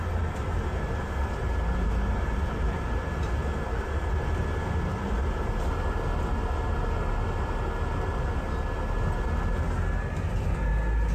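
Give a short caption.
The cabin of a moving double-decker bus heard from its upper deck: a steady, heavy low rumble from the engine and road.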